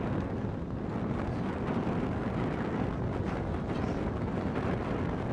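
Wind buffeting the camera microphone: a steady low rumbling noise.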